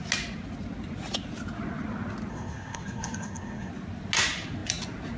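Sharp clicks of a Kiwifotos lens mount adapter being handled on a camera lens bayonet: one loud click about a third of a second in, a faint one a second later, then a click with a brief rattle near the end followed by one more click.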